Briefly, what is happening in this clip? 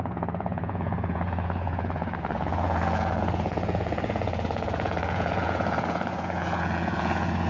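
Camera drone's propellers and motors buzzing steadily in flight.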